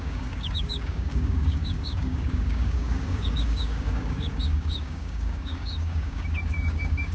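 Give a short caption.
Young chicks peeping in short high chirps, often in quick runs of two to four, while they peck at an ear of corn, with a steady low rumble underneath.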